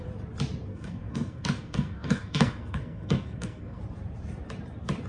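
Eating at a table: a quick run of about a dozen sharp clicks and smacks over roughly three seconds, then two more near the end.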